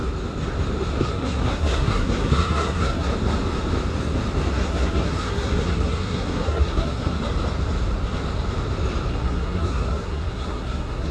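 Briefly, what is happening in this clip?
Freight train wagons rolling past at speed behind a VL10 electric locomotive.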